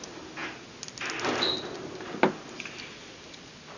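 Plastic cable tie rasping as it is pulled tight around a rolled metal-mesh electrode, with faint handling rustles and a sharp click about two and a half seconds in.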